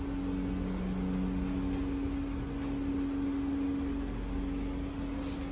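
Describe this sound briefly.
Subway-station passenger elevator travelling after its doors close.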